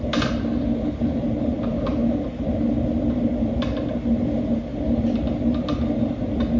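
Steady low hum of reef aquarium pumps and equipment, with a few light clicks scattered through it, the sharpest about half a second in.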